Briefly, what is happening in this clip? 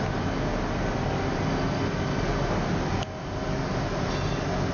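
Steady machine-shop background noise: a constant mechanical hum and rush.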